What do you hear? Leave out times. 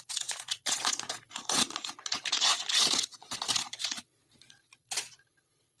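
Paper wrapper of a baseball card pack being torn open and crinkled by hand.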